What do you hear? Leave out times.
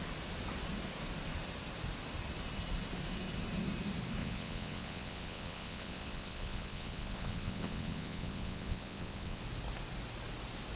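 Chorus of cicadas in the summer trees.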